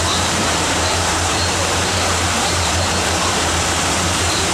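Steady drone of the tour boat's engine with a constant rush of wind and water noise, unchanging throughout.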